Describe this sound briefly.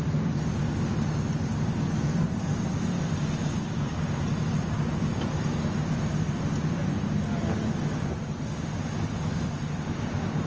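Many race car engines running together as a field lines up and rolls off, a steady low drone, mixed with wind buffeting the microphone.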